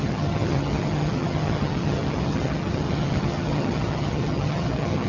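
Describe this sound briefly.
Swollen, muddy floodwater torrent rushing past in a steady, loud, unbroken rush of water.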